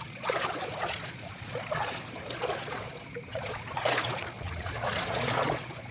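Water splashing and sloshing in irregular bursts as a fishing net is hauled up and handled in shallow water by someone wading.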